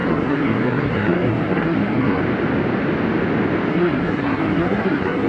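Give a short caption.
Steady, even rushing noise of wind and breaking surf.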